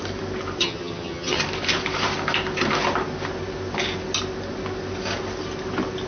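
Close-up mouth sounds of eating sauce-covered seafood: wet chewing, smacking and sticky clicks that come and go, busiest in the first half, over a faint steady hum.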